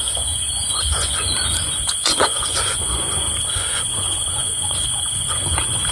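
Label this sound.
insects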